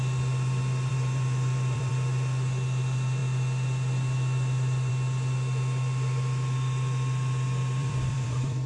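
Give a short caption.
Exhaust fan and air-assist pump of a diode laser cutter running while the laser cuts through wood: a loud, steady low hum.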